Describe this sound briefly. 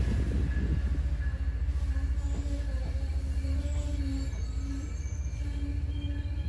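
MBTA commuter rail train arriving at the platform, locomotive first.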